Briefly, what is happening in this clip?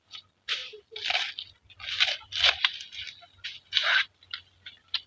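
Machete chopping through banana pseudostems.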